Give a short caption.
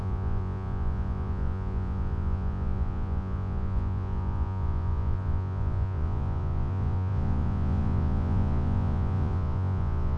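A 1948 GMC Silversides bus under way, heard from the driver's seat. Its Detroit Diesel 6-71 two-stroke diesel gives a steady low drone over road and body noise.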